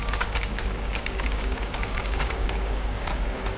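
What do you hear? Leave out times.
Computer keyboard typing: a quick, irregular run of key clicks, with many repeated presses, over a steady low hum.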